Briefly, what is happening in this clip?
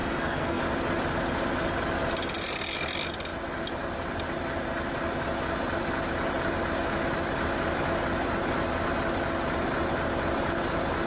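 Heavy timber truck's diesel engine idling steadily, with a few ratchet clicks as a load-strap winch on the log bunks is tightened.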